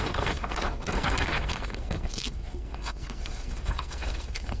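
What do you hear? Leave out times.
Paper being handled, with pages rustling and irregular small clicks and taps.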